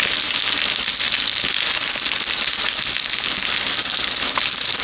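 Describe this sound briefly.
Bacon-wrapped sausages and ramen noodles frying on a hot pan, sizzling and crackling steadily.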